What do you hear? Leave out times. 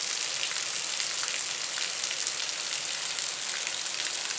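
Heavy rain falling steadily: a dense, even hiss of drops striking the ground, walls and roofs, with fine pattering ticks through it.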